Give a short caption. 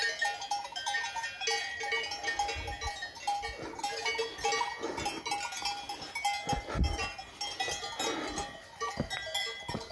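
Livestock bells ringing on an alpine pasture, over irregular footsteps on a rocky trail.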